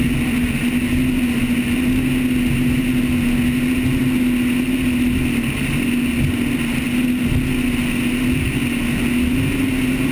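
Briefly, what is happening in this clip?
Mercury engines of a Motion Powerboats 43GT catamaran running hard and steady at high cruising speed, one loud drone that wavers slightly in pitch, over rushing wind and water.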